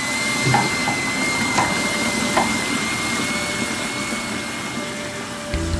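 Stovetop kettle at the boil: a steady hiss of steam under one steady high whistle, with three light clicks in the first few seconds.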